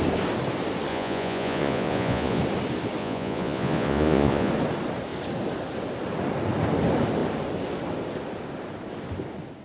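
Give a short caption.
Sea waves washing onto a shore.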